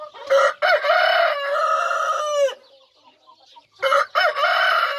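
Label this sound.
rooster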